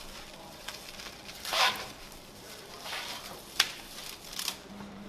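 Plastic cling film pulled off a dispenser and crinkling as it is wrapped around a cut of meat, with a sharp click about three and a half seconds in. A low steady hum gets louder near the end.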